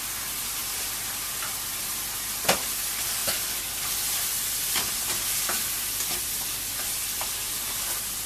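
Chopped onions, green chillies and capsicum sizzling in oil in a non-stick pan as a wooden spatula stirs them. The spatula clicks against the pan now and then, sharpest about two and a half seconds in.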